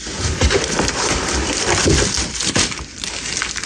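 Foam packaging wrap crinkling and rustling with scattered crackles as a wrapped machine is slid out of its cardboard box; the loudest crackles come about two seconds in and again shortly after.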